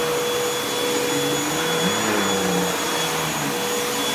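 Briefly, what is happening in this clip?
Upright bagless vacuum cleaner running on carpet, a steady motor whine over the rush of suction, with a lower hum that rises and falls in pitch as it is worked back and forth.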